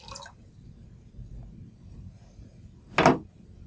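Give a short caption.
Water poured from one glass beaker into another.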